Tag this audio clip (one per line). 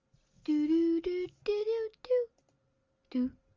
junk
random
singing